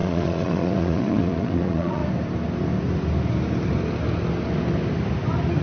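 Steady, loud traffic noise close by: a large coach bus's diesel engine running as it drives slowly past, mixed with motorcycles on the road.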